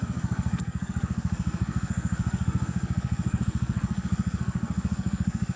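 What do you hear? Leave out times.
An engine idling steadily: a low, even drone with a rapid regular pulse, with a thin steady high-pitched whine above it.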